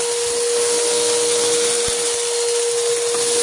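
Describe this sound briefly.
Upright bagless vacuum cleaner running with a steady motor whine, sucking up small hard flakes off a plastic floor mat. The pieces crackle and click as they are drawn in.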